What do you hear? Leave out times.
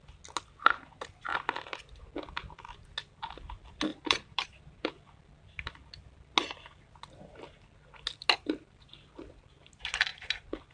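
Close-miked biting and crunching of slate pencil sticks.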